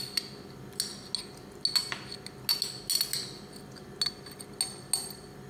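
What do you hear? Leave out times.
Metal spoon clinking against a glass jar of Korean salted shrimp as it is scooped out: about a dozen light, irregular clicks.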